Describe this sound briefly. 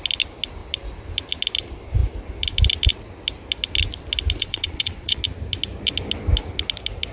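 Rapid, irregular clicks from a handheld gamma radiation detector, each click a detected gamma photon. The rate matches a background dose rate of about 0.10 microsieverts per hour from the field's soil.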